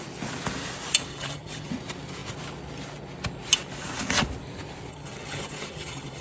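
Paper towel rubbing and rustling as spilled coolant is wiped off engine parts, with a few light clicks and knocks from handling.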